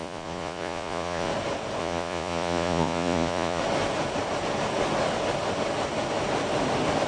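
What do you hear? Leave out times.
Applause from a large seated audience in an auditorium, a dense, even clatter that grows steadily louder.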